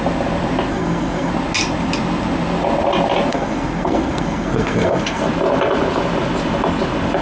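Handheld fetal Doppler's speaker giving a steady hiss broken by irregular scratchy crackles as its probe is moved over a gravid boa constrictor's scales, searching for the babies' heartbeats.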